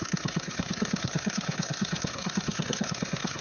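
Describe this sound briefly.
Briggs & Stratton WMB half-horsepower single-cylinder L-head washing-machine engine running slowly and steadily just after a kick start.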